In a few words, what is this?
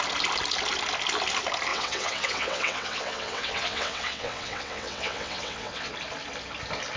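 fountain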